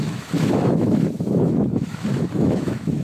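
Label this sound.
wind noise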